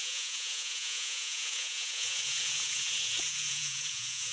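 Ginger-garlic paste sizzling in hot oil in a kadhai, stirred with a silicone spatula, the paste being fried to cook out its raw smell. The sizzle is a steady hiss, and a low hum joins about halfway through.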